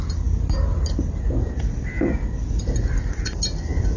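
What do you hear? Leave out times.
Metal bangles clinking lightly and irregularly on the wrists as oiled hands roll and shape a ball of parota dough.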